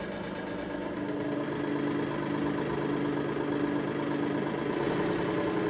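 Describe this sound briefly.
A 100-ton hydraulic press running steadily as its ram crushes a compacted block of aluminium foil: a mechanical buzz that grows a little louder.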